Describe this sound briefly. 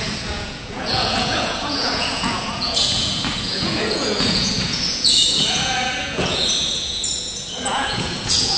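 Basketball game on a hardwood court: the ball bouncing repeatedly, sneakers squeaking in short high chirps, and players calling out, all echoing in a large gym.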